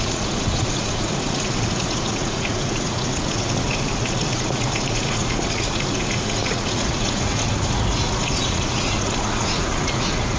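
Water running steadily from the open end of a garden hose onto lawn grass, a continuous trickling with faint scattered ticks.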